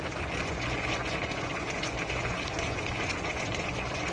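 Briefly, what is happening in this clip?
Red bean and vegetable stew boiling in an aluminium pot with fried tilapia on top, a steady bubbling hiss.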